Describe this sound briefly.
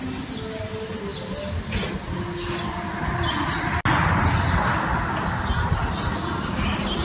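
Small birds chirping in short, scattered calls over a low rumble.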